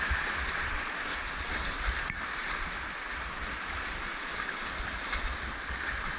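Rushing whitewater of a high-water creek rapid, heard from a river tube riding through it, with a low uneven rumble underneath. A single sharp click about two seconds in.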